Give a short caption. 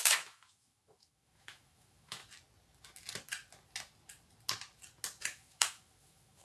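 Clear plastic stamp sheet crinkling and rustling as it is handled and peeled, in short scattered crackles and clicks.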